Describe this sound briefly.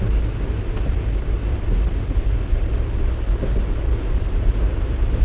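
Diesel-hauled passenger train running, heard from inside a coach at an open window: a steady rumble of wheels on rails with wind noise.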